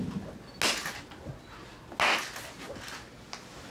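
Two sharp ceremonial hand claps, about a second and a half apart, each with a short ring of room echo: a Shinto-style prayer clap (kashiwade) to the deity of the rice paddy.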